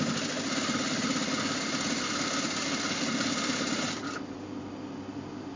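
Sewing machine stitching a seam at speed in a fast, even run for about four and a half seconds, then stopping. A quieter steady hum remains.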